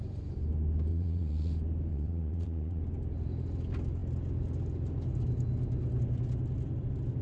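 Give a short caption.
Subaru Impreza WRX STi's turbocharged flat-four engine pulling hard on a race track, its pitch climbing through the revs and dropping sharply at two gear changes.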